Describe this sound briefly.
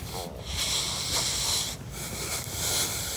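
A person breathing close to the microphone.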